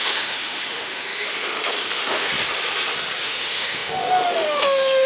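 Electric RC cars racing on an asphalt track: the high-pitched whine of their motors rises and falls over a steady hiss, with a few sharp clicks. Near the end a held, slightly falling lower tone comes in and is the loudest sound.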